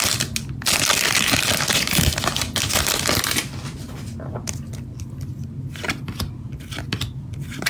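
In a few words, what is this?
card pack wrapper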